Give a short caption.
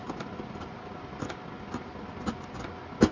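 Small sharp chisel nicking and scraping into walnut as fine carved detail is cut by hand: a string of faint ticks and short scrapes.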